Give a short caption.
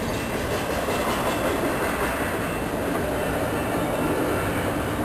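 Double-stack intermodal freight cars rolling past close by: a loud, steady rumble and rattle of steel wheels on the rails.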